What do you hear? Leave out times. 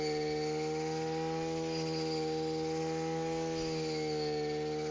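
Small engine of a shoulder-slung brush-cutter-type wheat reaper.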